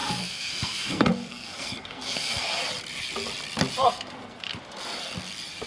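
BMX bike rolling on concrete, its rear hub freewheel ticking as the rider coasts, over a steady hiss of tyres and air, with a couple of sharp knocks about a second in.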